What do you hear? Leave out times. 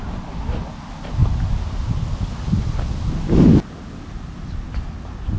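Wind rumbling on the microphone.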